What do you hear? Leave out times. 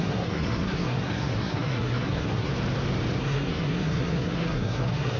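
Stearman biplane's radial engine running steadily in level flight, heard from a wing-mounted camera together with a constant rush of wind noise.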